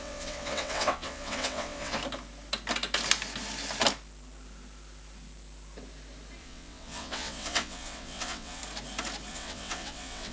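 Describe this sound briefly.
HP Photosmart C4485 inkjet all-in-one copying a document.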